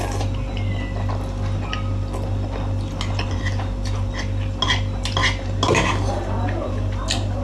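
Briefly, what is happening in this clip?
Instant ramen noodles being slurped and chewed, with a metal fork clicking against a bowl now and then.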